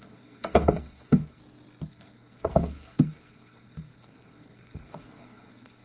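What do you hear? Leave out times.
Clear acrylic stamp block knocked down onto paper on a tabletop and pressed onto a dye ink pad.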